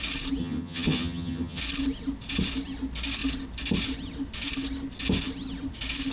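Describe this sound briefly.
midTbot ESP32 pen plotter drawing with a gel pen on paper.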